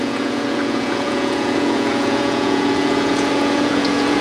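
Caterpillar 242D skid steer loader's diesel engine running steadily as the machine drives toward the listener, growing gradually louder.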